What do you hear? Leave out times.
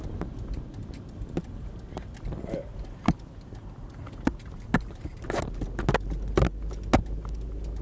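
Car driving, heard from inside the cabin: steady low engine and road rumble.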